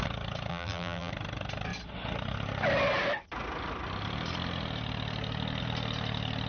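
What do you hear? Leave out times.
Heavy vehicle engine sounds.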